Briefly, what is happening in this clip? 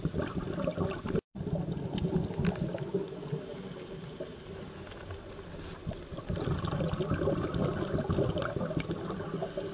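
Scuba diver's exhaled bubbles from the regulator, heard underwater.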